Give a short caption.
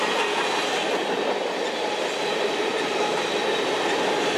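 Freight cars of a long, heavy manifest train rolling past at track speed: a steady rumble and clatter of steel wheels on the rails, with a thin steady whine running through it.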